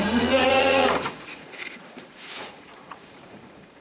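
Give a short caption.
Charolais cow mooing.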